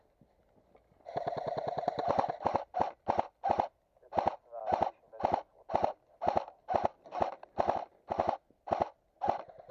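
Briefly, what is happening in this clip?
Airsoft gun firing on full auto.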